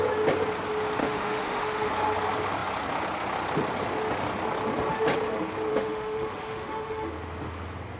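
KiHa 185 series diesel railcar rolling slowly past over curved depot track: the diesel engine running, a thin wheel squeal that comes and goes, and a few sharp clicks of wheels over rail joints. It fades near the end as the railcar moves away.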